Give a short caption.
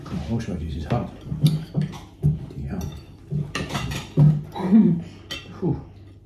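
Knife and fork clinking and scraping on china dinner plates as food is cut and eaten, in irregular short strokes, with a few brief voice sounds mixed in.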